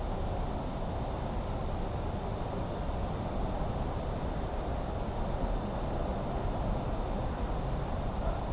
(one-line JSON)
{"title": "Dorridge, West Midlands, UK - Garden 24", "date": "2013-08-14 02:00:00", "description": "3 minute recording of my back garden recorded on a Yamaha Pocketrak", "latitude": "52.38", "longitude": "-1.76", "altitude": "129", "timezone": "Europe/London"}